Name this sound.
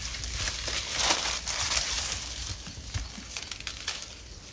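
leaves rustling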